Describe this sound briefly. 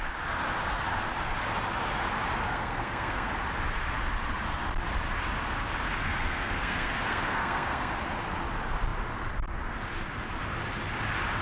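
Jet airliner engines running at taxi power.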